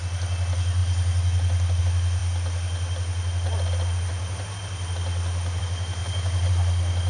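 Three EMD 16-645E3 turbocharged V16 two-stroke diesels (two SD40-2s and a GP40-2) working under heavy throttle as they accelerate a train. The result is a deep, steady, pulsing engine drone with a high steady turbocharger whine over it, swelling and easing slightly.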